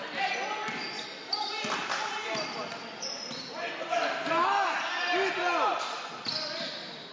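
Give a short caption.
Basketball game in a gymnasium with a large hall's echo: a basketball bouncing and sneakers squeaking on the hardwood floor.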